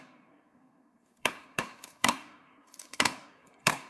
Piano Destruction - Squeak 3
Wooden shards of a partially destroyed piano being jiggled to produce a squeaking sound. Recorded close so less of the room is heard. Recorded in 2001.